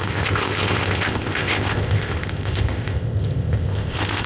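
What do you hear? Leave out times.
Plastic snack bag of Cheetos Snowy Cheese Balls crinkling as it is handled: a run of crackles.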